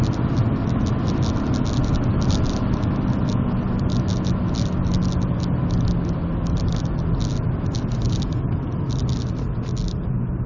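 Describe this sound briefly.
BMW 325tds's 2.5-litre turbodiesel straight-six, heard from inside the cabin, accelerating hard through the gears.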